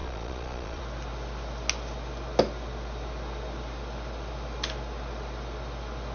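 Steady low hum of background room noise, with three brief light clicks over it; the loudest comes about two and a half seconds in.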